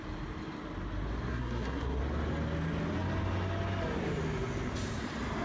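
Double-decker bus engine pulling away, its low hum growing louder from about half a second in, with a short hiss from the air brakes about four and a half seconds in.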